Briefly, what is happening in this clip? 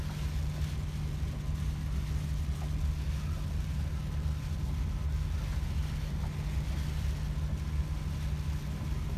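Van Hool coach travelling at speed, heard from inside the cabin: a steady low drone of engine and road noise with a constant low hum.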